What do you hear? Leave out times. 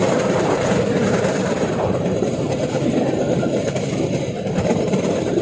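Cambodian bamboo train (norry) running along the narrow-gauge track: a steady rumble and rattle of its wheels on the rails, with the drone of its small engine.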